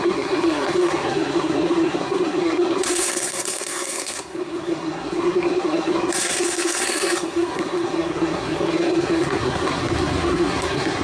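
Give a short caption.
Stick-welding arc crackling and sizzling as tack welds are laid on thin 1.5 mm square tubing.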